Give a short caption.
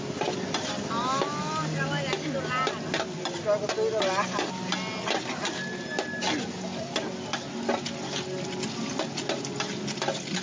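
Noodles and vegetables being stir-fried on a wide, shallow metal pan. A metal spatula scrapes and clacks against the pan over and over, over a steady sizzle.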